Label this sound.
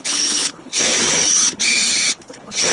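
cordless drill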